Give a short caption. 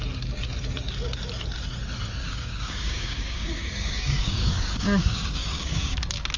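Aerosol can of antifouling paint spraying with a steady hiss onto a saildrive leg and propeller.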